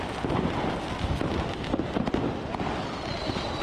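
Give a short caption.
Many consumer fireworks and firecrackers going off all around at once: a continuous, dense crackle of sharp bangs.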